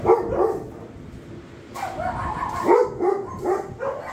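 Puppies barking in short high calls: a few near the start, then a quick run of them from about two seconds in.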